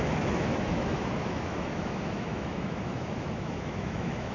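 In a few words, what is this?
ocean waves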